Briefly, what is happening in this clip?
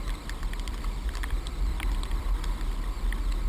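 Wind buffeting a helmet-mounted action camera as a skier glides through snow, with the hiss of skis sliding over the snow and scattered small clicks.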